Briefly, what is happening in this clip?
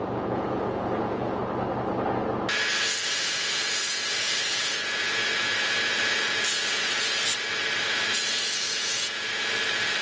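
HBM belt grinder grinding a steel piece, a loud hissing rasp over the machine's steady whine, throwing sparks.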